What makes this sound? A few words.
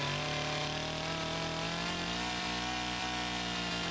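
chainsaw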